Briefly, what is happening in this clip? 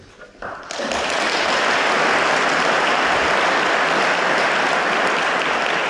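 The string orchestra's last chord dies away into the hall.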